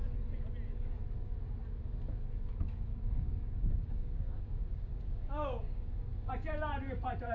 milazzo, harbour - aliscafo ferry leaving
the ustica aliscafo ferryboat is leaving to the island of lipari
Milazzo ME, Italy, 18 October, 16:50